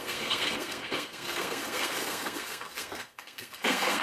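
Plastic bags of hard-plastic Lego Duplo bricks rustling and clattering as they are pulled out of the cardboard box. About three and a half seconds in, a bag of bricks is set down on the table with a louder clatter.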